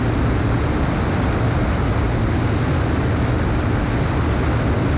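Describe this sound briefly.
Light propeller aircraft in flight: a loud, steady drone of engine and propeller mixed with wind rushing over the microphone.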